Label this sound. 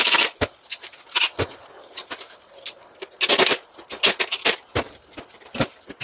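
machine handling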